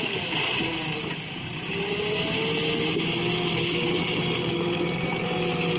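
JCB 3DX backhoe loader's diesel engine working under load as its front bucket digs into a pile of railway ballast and lifts, the engine speed rising and falling with the hydraulic work, with the scrape of the stones mixed in.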